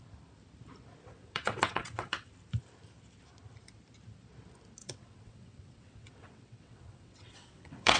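Small hard plastic clicks and taps from handling a Nokia C2-01's plastic housing frame. There is a quick run of clicks about one and a half seconds in, a few single ticks after it, and one louder sharp click near the end.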